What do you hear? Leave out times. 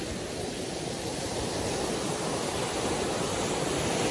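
Small ocean waves breaking and washing up a sandy beach.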